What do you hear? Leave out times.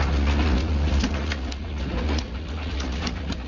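Fishing boat's engine running low and steady under a hiss of water spray, with many short sharp slaps and knocks as pole-caught tuna land and flap on the deck.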